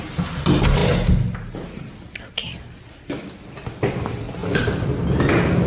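A door handled and opened: a knob rattling and a few knocks and thuds about half a second in, with more clicks a little later. Near the end a rolling suitcase's wheels rumble over a tile floor.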